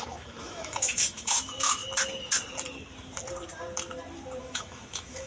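Several short, crisp crunches of fried pani puri (fuchka) shells in the first half, then a few fainter crackles.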